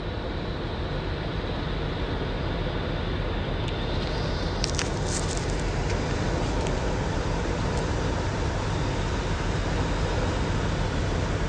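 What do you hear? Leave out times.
Steady road and engine noise inside a moving car's cabin, a low drone under an even rush of tyre and wind noise.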